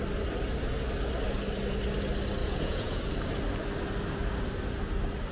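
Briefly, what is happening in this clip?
Street ambience made mostly of the steady low rumble of a motor vehicle's engine.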